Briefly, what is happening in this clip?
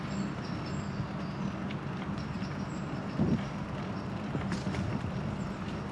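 Ride noise while cycling on city streets.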